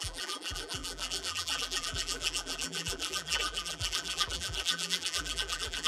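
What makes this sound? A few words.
file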